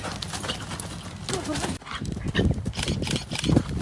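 Hoofbeats of a grey Connemara x Welsh pony cantering on a loose arena surface, an irregular run of dull strikes that grows louder in the second half as the pony comes into a show jump.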